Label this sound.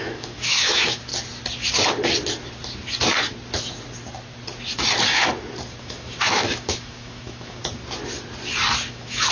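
book pages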